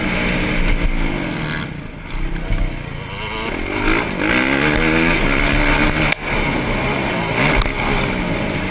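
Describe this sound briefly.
Onboard sound of a motocross bike racing on a dirt track, its engine revving up through the gears.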